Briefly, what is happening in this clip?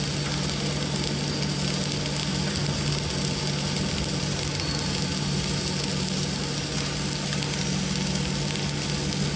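Electric welding arc crackling and hissing steadily as a continuous bead is run on steel plate, over a steady low hum.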